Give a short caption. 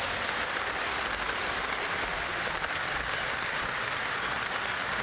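O scale model train rolling along three-rail track, heard from on board.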